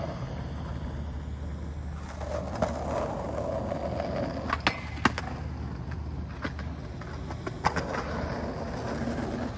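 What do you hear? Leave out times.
Skateboard wheels rolling on concrete, with several sharp clacks of the board and trucks hitting the ground or the portable metal rail.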